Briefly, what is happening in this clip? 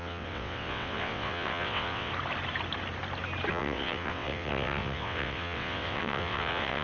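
Water trickling and lapping around the bamboo poles of a raft as it glides over the river, with many small splashes and ticks and a steady low hum underneath.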